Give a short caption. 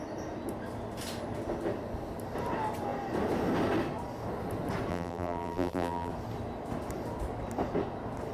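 Electric commuter train running through a yard's points, heard from on board.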